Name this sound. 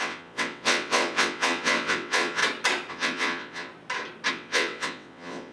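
wing nut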